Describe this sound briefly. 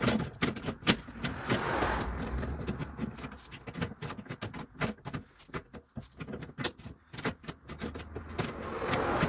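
Spare-tire winch under a Jeep Gladiator's bed being cranked counterclockwise with the jack rod, lowering the empty carrier on its cable: irregular metal clicks, knocks and rattles.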